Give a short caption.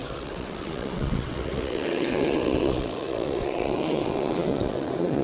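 Surf washing steadily against the shore, with wind rumbling on the microphone.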